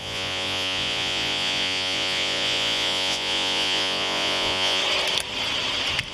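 Steady rushing noise on a police body-camera microphone outdoors, with a vehicle engine idling underneath; a single spoken 'yeah' at the very start.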